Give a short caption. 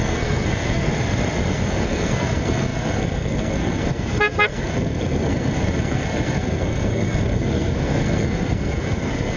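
1985 Honda CBX 750P's inline-four engine running at cruising speed, under heavy wind and road rush.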